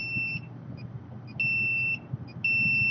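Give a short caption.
Handheld EMF/RF meter's alarm beeping.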